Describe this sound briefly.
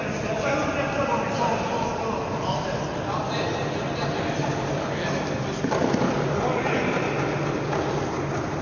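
Many voices calling and talking over each other in a sports hall, with a basketball bouncing on the gym floor now and then.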